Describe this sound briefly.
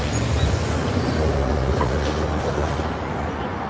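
Commuter train pushed by an ALP-46A electric locomotive running away down the track, its rumble fading as it goes.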